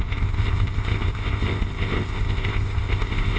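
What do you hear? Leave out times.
Piper J-3 Cub's engine and propeller running steadily, heard from inside the cockpit as the plane lands and rolls out on a grass strip.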